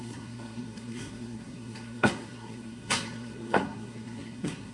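Wooden rolling pin rolling out pasta dough on a plastic cutting board, with four sharp knocks less than a second apart from about two seconds in, over a steady low hum.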